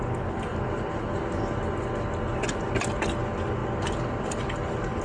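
Saint Bernard licking and chewing, a few faint short clicks and smacks about midway, over a steady low room hum.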